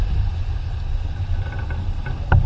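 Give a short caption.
Wind buffeting the microphone of a sailing yacht's onboard camera, a steady low rumble, with the rush of the boat through the water underneath.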